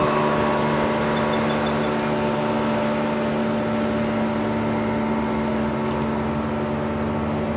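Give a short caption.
Motorboat engine running out on the lake, a steady drone that slowly gets quieter.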